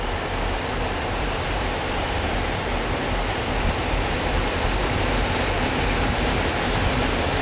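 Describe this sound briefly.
Two HŽ 2062-series diesel locomotives (EMD-built, two-stroke V16 engines) hauling a freight train slowly, their low engine throb growing steadily louder as they approach.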